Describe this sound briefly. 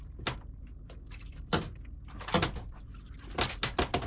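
About a dozen irregular knocks and thumps on the wooden boat's planking and bench as a fishing line is hauled in by hand, over a steady low hum.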